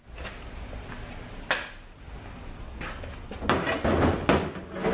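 Metal clinks and clunks of transmission parts handled on a steel workbench. There is one sharp clink about two seconds in, then a cluster of knocks near the end as the cast-aluminium 66RFE oil pump body is turned over and set down.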